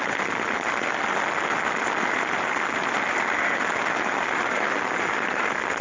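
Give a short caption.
Steady rain falling on a wet paved street, a dense, even hiss of many small drop hits.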